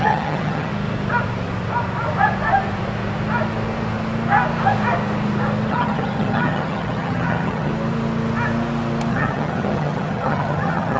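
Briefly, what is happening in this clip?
Dogs barking and yipping over and over, in irregular bouts.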